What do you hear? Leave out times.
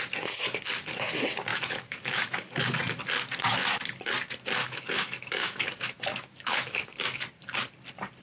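Close-miked eating of spicy instant ramen.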